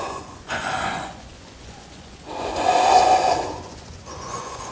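A man breathing heavily in a string of loud, noisy breaths, the longest and loudest about three seconds in, with a fainter one near the end.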